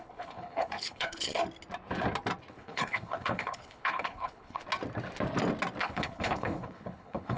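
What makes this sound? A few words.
camping gear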